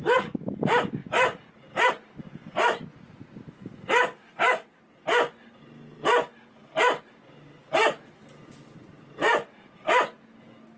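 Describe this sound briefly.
A medium-sized dog barking repeatedly at a front-loading washing machine as its drum turns: dozens of short, sharp barks in uneven runs, with a few brief pauses.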